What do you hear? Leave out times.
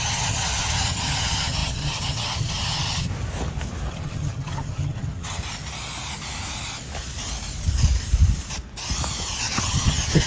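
Aerosol spray-paint can hissing as paint is sprayed onto grass to mark a line, in long bursts with a few short pauses.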